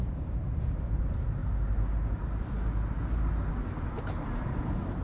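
City street traffic noise: a steady wash of road noise with a low rumble from passing cars. There is a short sharp click about three-quarters of the way through.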